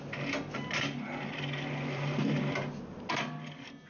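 The motor and feed rollers of a small machine with a roller slot run with a steady hum and fade out about two seconds in. A few sharp mechanical clicks come along the way, the last of them about three seconds in.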